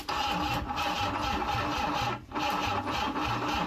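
Ford Cologne 2.3 V6 engine of a Cortina Mk4 being cranked by its starter motor: a steady starter whine over a rhythmic chug of compression strokes, a few a second, breaking off about two and a half seconds in and then cranking again. The engine does not catch; the owner blames a battery that isn't putting out enough and a starter motor too weak.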